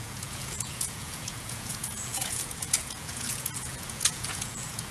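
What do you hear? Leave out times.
House sparrows pecking at scattered birdseed on pavement: a scatter of light ticks and clicks, a couple of them sharper, over a steady low hum.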